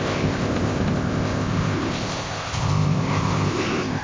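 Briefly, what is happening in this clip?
A Formula Offroad buggy's engine running hard at high revs over a dense rush of churned water.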